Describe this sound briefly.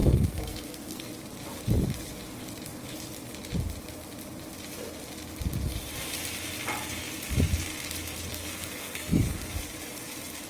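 Kuzhi paniyaram batter sizzling quietly in oil in the cavities of a paniyaram pan.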